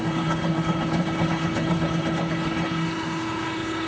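Marvel V10A band saw running with a steady machine hum made of several held tones; a lower part of the hum drops out about three and a half seconds in.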